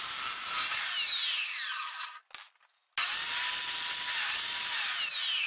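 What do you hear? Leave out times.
Electric abrasive chop saw cutting metal pipe: a loud, harsh grinding in long runs, the motor's whine dipping and recovering as the disc bites.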